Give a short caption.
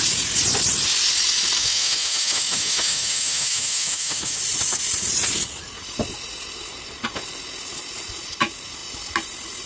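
Gas welding torch flame hissing steadily on an aluminium engine case, with small crackles and pops as aluminium filler rod melts into the weld pool.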